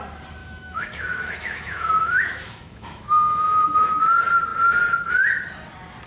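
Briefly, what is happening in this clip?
A person whistling in high, clear notes. There are a few short whistles that flick upward.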